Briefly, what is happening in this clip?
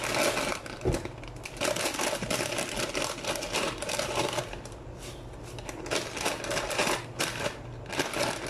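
Plastic salad bag crinkling and rustling as it is handled, and rocket leaves are shaken out of it into a glass bowl.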